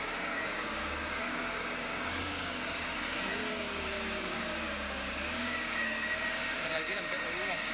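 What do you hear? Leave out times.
Vehicle engines running: a motorcycle engine idling close by, with a Mitsubishi Fuso truck's diesel engine moving slowly ahead.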